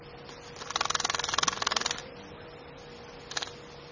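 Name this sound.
sandpaper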